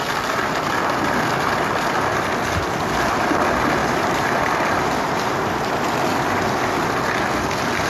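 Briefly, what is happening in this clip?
Heavy rain falling steadily, with a stream of runoff water pouring from above and splashing onto a muddy puddle.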